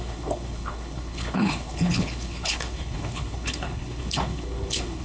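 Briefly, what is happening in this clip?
Cutlery clinking and tapping against a plate during a meal, in scattered single clicks.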